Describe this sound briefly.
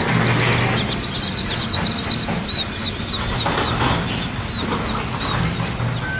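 Outdoor ambience of songbirds chirping and trilling over a low, steady hum of machinery.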